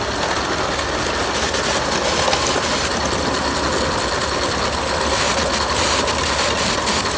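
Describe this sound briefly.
Live-steam model locomotive and its wagons running on a raised garden track.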